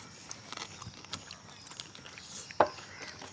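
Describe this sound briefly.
Cooked mud crab shell crunching and cracking as it is bitten and broken apart by hand, in scattered sharp cracks.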